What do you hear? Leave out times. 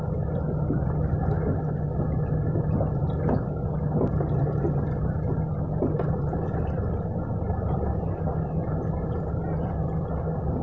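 Outboard motor of a Hurricane deck boat running steadily, with water gurgling and slapping against the hull and a few sharp knocks.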